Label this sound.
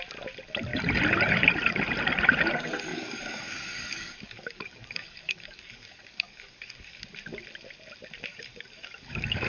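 bubbles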